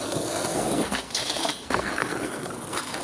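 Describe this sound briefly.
Skateboard wheels rolling on street pavement and concrete, broken by many sharp clacks and scrapes from tail pops, landings and ledge grinds. The sound drops out abruptly a few times between short clips.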